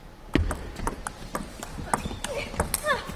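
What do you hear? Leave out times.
Table tennis rallies: the plastic ball clicking off bats and table in quick exchanges.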